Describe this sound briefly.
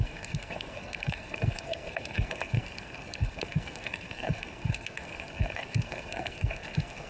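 Underwater sound picked up by a snorkeler's camera below the surface.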